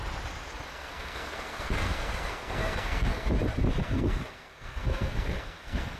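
Street traffic noise with an even hiss of passing vehicles and irregular low rumbling buffets on the microphone, loudest from about two seconds in.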